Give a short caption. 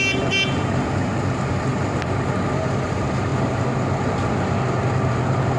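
Boat engines running with a steady low drone.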